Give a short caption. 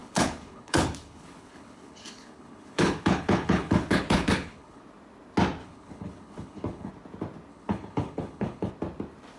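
Paint marker being shaken.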